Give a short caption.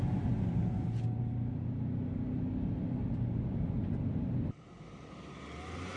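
Ford Endeavour's diesel engine under full-throttle acceleration from a standstill, heard inside the cabin, its pitch climbing and dropping back as the automatic gearbox upshifts.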